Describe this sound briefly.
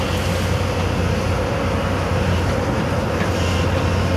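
Hyundai 220 crawler excavator running steadily while it digs into a hillside, its diesel engine a constant hum. Now and then there is a sharp clank or knock from the bucket and arm working.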